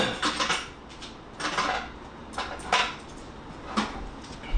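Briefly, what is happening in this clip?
Kitchen items knocked and set down on a counter: about eight separate clatters and knocks, some ringing briefly like metal or crockery.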